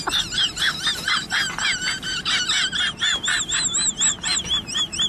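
High-pitched bird chirping: a fast run of short chirps, about four a second, giving way about two-thirds of the way through to warbling notes that rise and fall.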